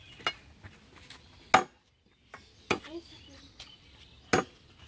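Heavy curved chopping knife cutting duck meat and bone on a wooden log block: four sharp chops, the second the loudest, with lighter taps between.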